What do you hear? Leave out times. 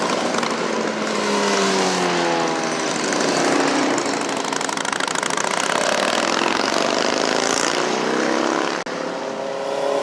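Cars and motorcycles driving past one after another, their engines sliding in pitch as each goes by.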